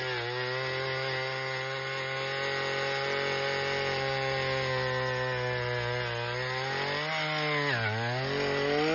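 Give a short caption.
Gas-powered one-man earth auger's small two-stroke engine running hard as the spiral bit bores into the soil, its pitch sagging and picking up again several times as the throttle is eased and reopened.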